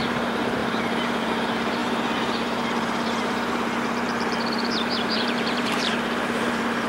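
Lakeside outdoor ambience: a steady low hum over an even background noise, with a small bird giving a quick run of short, high chirps about four and a half seconds in.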